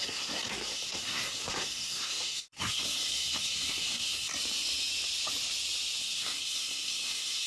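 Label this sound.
knocks and hiss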